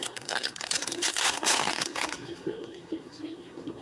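Plastic wrapper of a 2023-24 Panini Prizm NBA trading-card pack being torn open and crinkled: a dense run of crackles over the first two seconds or so, loudest about one and a half seconds in, then quieter handling of the cards.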